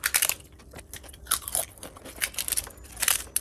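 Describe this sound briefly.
Close-miked eating by hand: chewing, and rice and dal being mixed on a steel plate, over a low steady hum.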